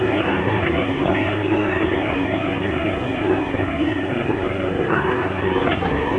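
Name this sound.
scooter engine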